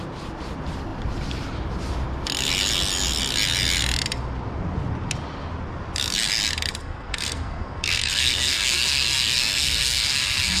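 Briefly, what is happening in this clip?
Centrepin reel's ratchet check clicking as a hooked small brown trout is played on a float rod.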